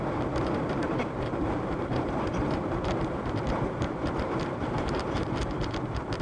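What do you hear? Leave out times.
Road noise inside a moving car, picked up by a dashcam, with rain starting to strike the windshield and roof as many small ticks.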